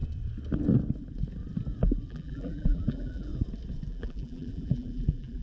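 Underwater sound picked up by a diver's camera: a steady low rumble with scattered clicks and knocks, and a faint wavering whistle in the middle.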